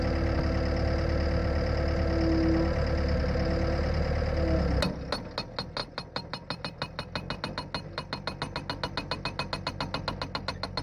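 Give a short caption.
Skid-steer engine idling steadily.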